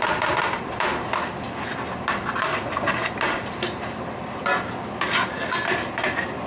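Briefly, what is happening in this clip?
Wire spider skimmer scraping and clinking against a stainless steel bowl and pot as cooked cabbage is pushed out of the bowl. It starts with a quick run of metal taps.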